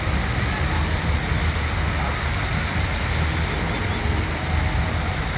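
Small radio-controlled model boats' motors buzzing faintly over a steady wash of outdoor noise.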